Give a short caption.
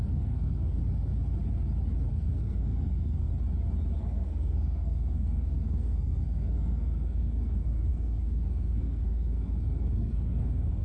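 Loud, steady low rumble of a ferry under way, heard on board: the ship's engines and hull running at cruising speed.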